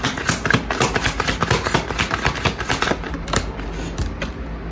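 Tarot cards being shuffled in the hands: a fast run of crisp clicks and flicks for about three and a half seconds, then a few scattered taps.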